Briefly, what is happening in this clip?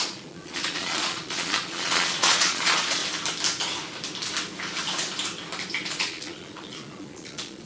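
Crunchy puffed wheat chips being chewed.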